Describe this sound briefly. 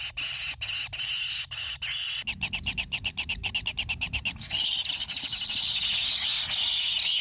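Kingfisher nestlings begging for food.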